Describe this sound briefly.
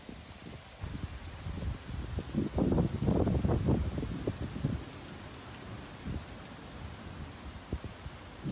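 Heavy rain falling steadily in a thunderstorm.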